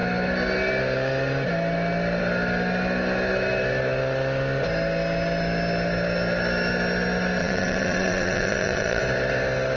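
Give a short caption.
Porsche 997 GT3 Cup race car's flat-six engine heard from inside the cockpit at racing pace. The revs dip and climb through a run of corners.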